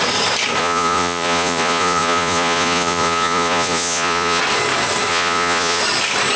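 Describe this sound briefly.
High-speed top-load cartoning machine running: a dense, rapid mechanical clatter under a steady hiss.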